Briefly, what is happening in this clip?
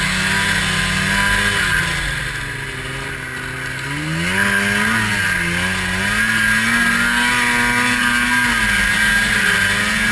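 Arctic Cat 700 two-stroke snowmobile engine idling.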